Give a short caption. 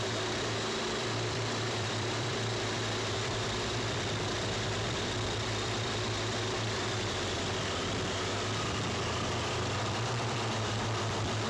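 JJRC H98 toy quadcopter's electric motors and propellers whirring steadily in flight, the pitch wavering slightly as the throttle changes.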